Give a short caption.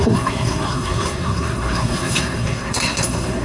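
Meat sizzling steadily on an electric countertop grill, with a few sharp clicks and knocks of tableware and utensils.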